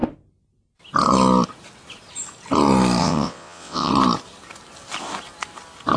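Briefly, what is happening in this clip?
Wild boar grunting.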